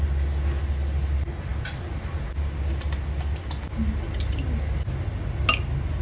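Thick sauces poured and dripping into a glass bowl of mayonnaise, with a few light clicks and one sharper tap near the end, over a steady low hum.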